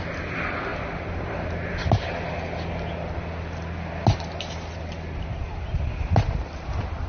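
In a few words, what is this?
chopping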